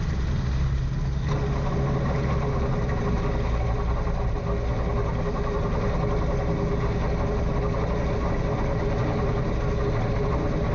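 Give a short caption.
Rotax 582 two-stroke twin engine of a homebuilt float gyroplane running steadily as the craft taxis on the water, its tone shifting a few times.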